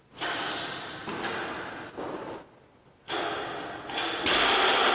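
Loaded barbell with bumper plates knocking and clanking as it is lifted, with a loud thud about four and a half seconds in.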